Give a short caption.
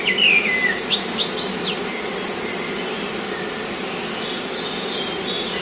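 Steady hum of a mass of honeybees around an opened hive, the bees crowding out onto the hive front. Birds sing in short bursts over it, in three spells.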